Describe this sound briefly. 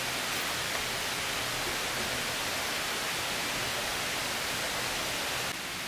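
Steady hiss of falling water.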